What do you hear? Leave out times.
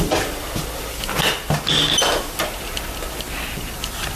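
A house's front door being unlatched and opened.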